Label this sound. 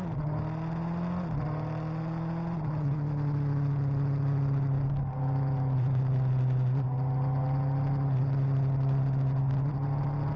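motorcycle engine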